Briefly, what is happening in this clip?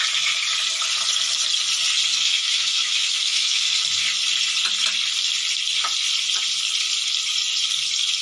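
Mashed-banana fritter batter deep-frying in hot oil in a stainless steel pot: a steady, loud sizzle.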